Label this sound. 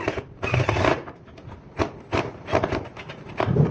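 cordless drill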